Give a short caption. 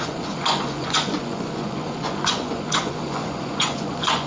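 Chopsticks clicking against a ceramic rice bowl while eating: a dozen or so faint, irregularly spaced taps over a low steady hum.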